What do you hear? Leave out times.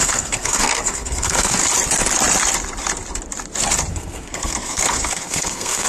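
European goldfinch fluttering in a wooden trap cage with wire bars.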